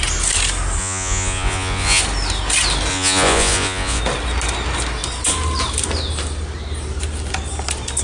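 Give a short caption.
Thin split-bamboo strips rustling, clicking and scraping against each other as they are woven by hand into a fish trap.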